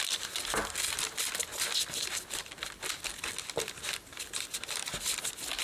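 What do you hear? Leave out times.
Parchment paper crinkling and rustling as a log of cookie dough is rolled and shaped in it by gloved hands.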